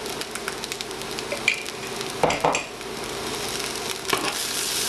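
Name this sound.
frying pan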